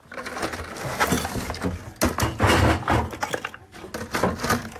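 Clattering and knocking of hard objects being handled and moved around, a quick run of sharp knocks and bumps with a short lull near the end.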